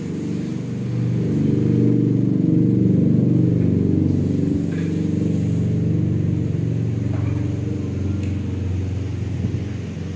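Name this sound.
vehicle engine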